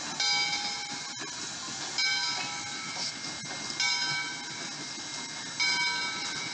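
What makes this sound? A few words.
locomotive bell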